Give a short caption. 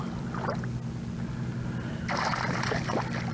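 A hooked fish thrashing and splashing at the water's surface beside the boat, in two bursts.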